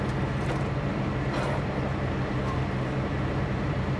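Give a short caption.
Semi-truck diesel engine idling steadily.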